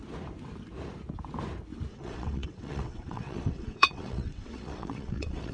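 Irregular crackling and rustling from an open wood fire while a woolly sheep's head is handled beside it, with one sharp metallic clink about four seconds in.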